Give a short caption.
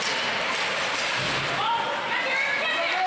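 Ice hockey game sounds: spectators talking and calling out throughout, with scattered sharp knocks of puck and sticks against the boards and ice.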